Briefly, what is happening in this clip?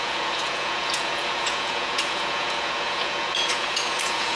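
Metal fork clicking and scraping against a ceramic bowl in scattered faint taps, over a steady room hum.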